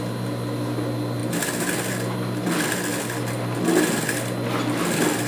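Industrial sewing machine stitching round green fabric and felt pieces in several short runs, its motor humming steadily between runs.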